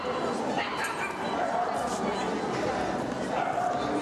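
A small dog yapping and yipping over the steady chatter of a crowd of people.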